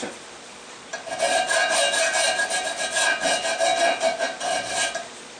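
Hand file rasping back and forth on an edge of a Harbor Freight arbor press casting, taking off a sharp edge. The quick strokes, about four a second, start about half a second in and stop near the end, with a steady ringing squeal sounding under them.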